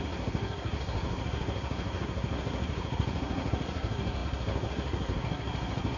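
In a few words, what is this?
engine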